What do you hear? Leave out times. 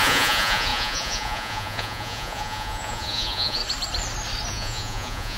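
Outdoor street ambience: small birds chirping in short quick series.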